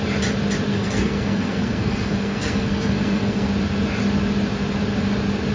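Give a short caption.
Steady low machine hum from a running appliance, with scattered faint clicks and ticks.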